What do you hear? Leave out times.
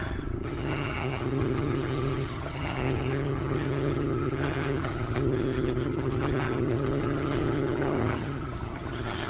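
BMW R nineT's 1170 cc air/oil-cooled boxer-twin engine running under way, its note rising and dropping several times as the throttle is opened and closed.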